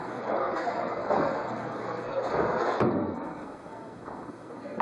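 Bowling alley din: balls rolling and pins crashing, mixed with voices, with two sharp knocks about three and five seconds in.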